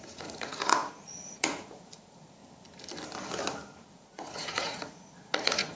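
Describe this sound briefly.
Spoon stirring thick cake batter in a glass bowl: uneven scraping and squelching strokes, with a few sharp clinks of the spoon against the glass.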